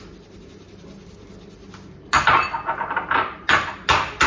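Garlic clove scraped hard across a small hand grater over a bowl: one longer scrape a little over two seconds in, then three short, quick scraping strokes near the end.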